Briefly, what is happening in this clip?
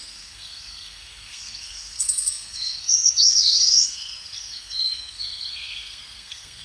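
Wild birds singing over the murmur of a stream.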